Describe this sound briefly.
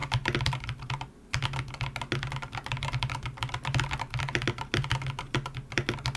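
Fast, continuous touch typing on a mechanical keyboard with stock Drop Holy Panda tactile switches, MT3 keycaps, a brass plate and a foam-filled acrylic case: a dense run of keystroke clacks, broken by short pauses a few times.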